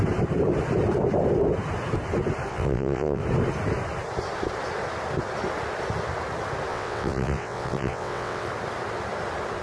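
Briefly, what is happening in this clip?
Wind blowing on the camera's microphone, coming and going in uneven gusts.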